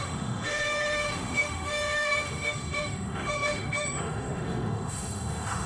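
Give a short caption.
Heavy vehicles' horns sounding at a hairpin bend over engine noise.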